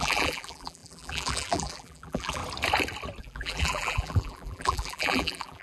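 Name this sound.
boat paddling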